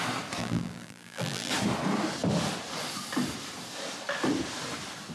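Heavy carpet being rolled up and shifted by hand: soft scattered thuds and rustling as the roll is pushed and bumps on the floor.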